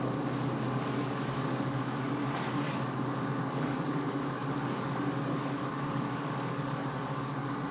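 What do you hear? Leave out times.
Engine running steadily: an even, unchanging low drone that holds one pitch.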